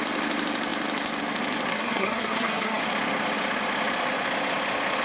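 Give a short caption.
Diesel engine of a Peterbilt tractor-trailer running steadily.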